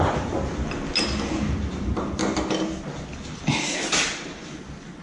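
Metal clinks and knocks as a steel front axle is handled and pushed through a motorcycle's fork leg and wheel hub, with a sharp click just after the start and a few lighter clicks and a scrape later on.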